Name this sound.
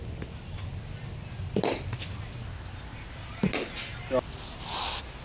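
cricket bat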